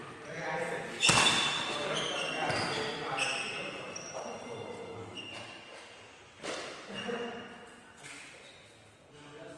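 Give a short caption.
Badminton doubles rally echoing in a large hall.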